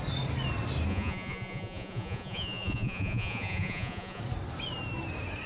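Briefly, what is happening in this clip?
Kites calling overhead: three thin whistles, each falling in pitch and ending in a quavering trill.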